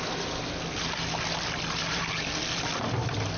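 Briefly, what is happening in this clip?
Tap water running over an opened pen shell in gloved hands and splashing into a stainless steel sink as the shellfish is rinsed.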